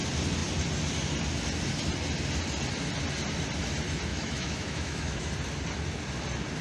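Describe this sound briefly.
Long freight train of open coal wagons rolling past, with a steady rumble and rattle of wagon wheels running over the rails.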